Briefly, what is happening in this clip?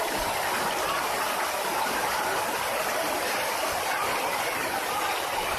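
Water jets of an ornamental fountain splashing steadily into its pool.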